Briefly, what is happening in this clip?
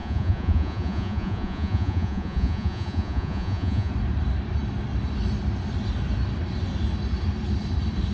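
A Union Pacific freight train of tank cars rolling steadily past, with a continuous rumble of wheels on the rail and a faint, thin, high wheel squeal over it.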